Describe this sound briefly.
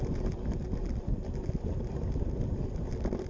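Cyclocross bike ridden fast over rough grass and dirt, heard from a handlebar-mounted camera: a steady rumble and rattle from the knobby tyres and frame on the bumpy ground.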